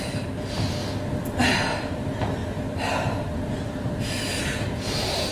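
A woman breathing hard from exertion while doing lunges: a series of about five sharp breaths, each a second or more apart.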